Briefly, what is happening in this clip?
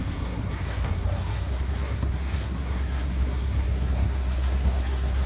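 Engine of a passenger boat underway, a steady low rumble under the rush of water and wind on the microphone, slowly growing louder.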